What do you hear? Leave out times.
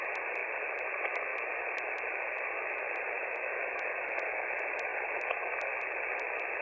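Shortwave receiver tuned to 14.325 MHz upper sideband on the 20-metre amateur band, giving a steady hiss of static between transmissions with a few small clicks and crackles.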